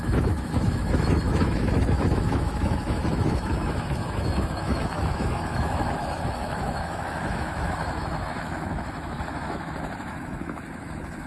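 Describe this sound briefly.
Bell 206 JetRanger helicopter running on the ground with a steady turbine and rotor sound.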